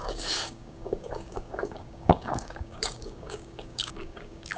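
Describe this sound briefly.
Close-miked eating of saucy instant fried noodles: wet chewing, biting and lip smacks throughout, with a few longer slurps of noodles, about four in all.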